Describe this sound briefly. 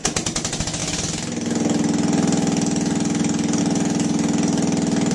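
Generac NP-40G propane generator being started: a few small clicks.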